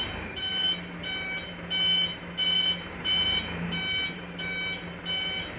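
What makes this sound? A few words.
reversing alarm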